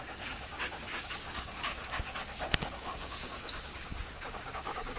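A dog panting with quick, even breaths, and one sharp click about halfway through.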